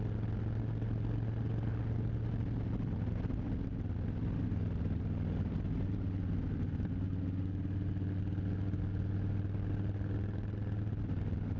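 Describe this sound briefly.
Harley-Davidson V-twin motorcycle engine running at a steady cruise.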